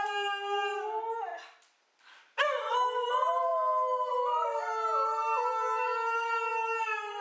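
Husky howling in long, drawn-out "talking" howls whose pitch bends up and down: one howl ends about one and a half seconds in, a short breath follows, and a second long howl starts about two and a half seconds in and is held to the end.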